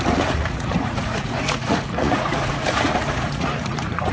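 Shallow water splashing and sloshing irregularly as a Rottweiler wades and paws through it.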